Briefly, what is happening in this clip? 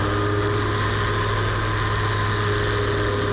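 Rotax 582 two-stroke twin engine and pusher propeller of a homebuilt float gyroplane droning steadily in flight.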